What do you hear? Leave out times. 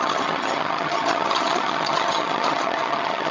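Ridable miniature trains rolling along the track, wheels clicking over the rail joints.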